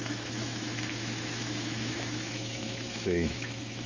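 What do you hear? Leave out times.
Salmon steaks, apple pieces and onions sizzling steadily in a ridged grill pan on an electric stove.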